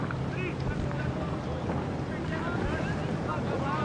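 Wind buffeting the microphone over a boat's motor running steadily, with faint distant voices calling out.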